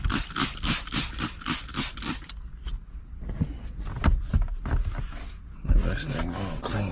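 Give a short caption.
Hands cleaning a car interior: a cloth wiping and rubbing on the seat and center console, with handling knocks and thumps.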